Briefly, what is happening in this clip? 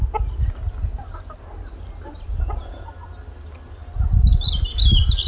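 Birds calling outdoors: clusters of short high chirps that come and go, with clucking like domestic fowl, over bursts of low rumble.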